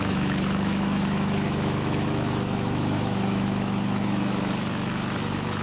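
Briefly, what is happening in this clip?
Gasoline engine of a remote-controlled crawler lawn mower running steadily under load while its cutter chews through brush, a constant engine hum with a hiss of cutting over it.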